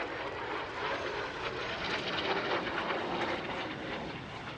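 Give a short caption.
Jet aircraft flying low past at speed.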